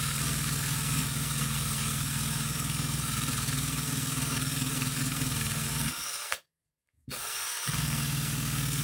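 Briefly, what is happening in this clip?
A power tool running steadily while the rotor of an electric fan motor is cleaned.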